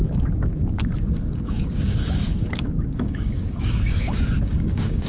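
Wind rumbling on the microphone over water moving around a kayak on open sea, with scattered light clicks and knocks and two short splashy hisses.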